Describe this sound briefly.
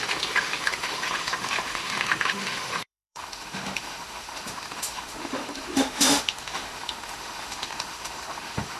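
Satsuma-age fish cakes deep-frying in hot oil in a pan, a dense, steady crackling sizzle.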